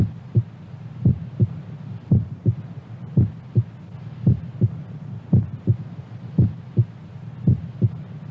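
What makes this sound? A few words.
ambient music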